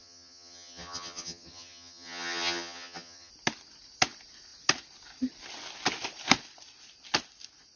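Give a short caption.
Machete chopping at a bamboo stalk.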